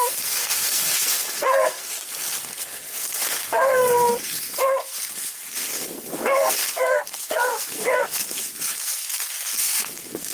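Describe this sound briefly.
A beagle giving tongue on a hare's scent line: about eleven barks in three bunches, two of them long drawn-out bawls that fall in pitch, the rest short chops. Dry leaves and brush rustle throughout.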